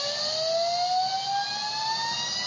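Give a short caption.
Homemade turbocharger jet engine starting up.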